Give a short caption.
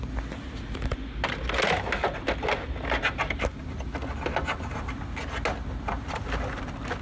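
Scattered clicks, knocks and rattles of cables and plastic connector plugs being handled and plugged into a monitor's back panel.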